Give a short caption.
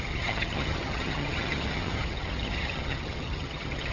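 Water sloshing and splashing around a sea kayak's hull as it is paddled, with scattered small drips and splashes from the paddle blade and a low rumble underneath.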